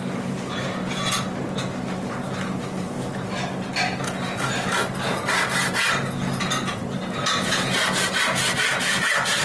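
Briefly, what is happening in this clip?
Wood being sawn: scattered scraping strokes.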